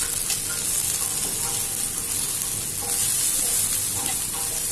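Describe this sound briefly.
Green-pea tikki patties sizzling as they shallow-fry in mustard oil on a flat tawa, a steady hiss.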